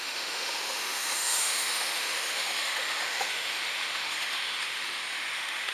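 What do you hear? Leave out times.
HO-scale model train running along the track, its wheels rolling on the rails with a steady rushing hiss and a few small clicks.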